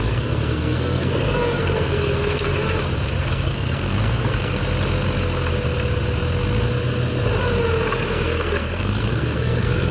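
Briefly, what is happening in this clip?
Diesel tractor engines, a Mahindra and a John Deere, running steadily, with a thin wavering tone over the low engine note.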